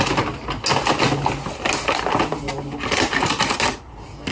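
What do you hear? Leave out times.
Plastic Priority Mail mailer being handled and cut open with scissors.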